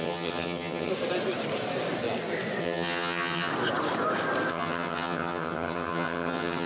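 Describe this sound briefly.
Indistinct voices in a large, echoing sports hall.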